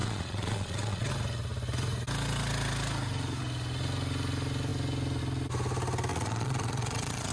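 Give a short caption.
ATV (four-wheeler) engine running close up while riding through a muddy, water-filled trail, its note rising and falling with the throttle, with splashing of mud and water at times.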